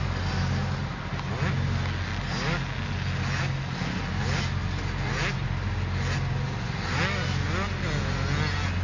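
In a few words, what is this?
dirt bike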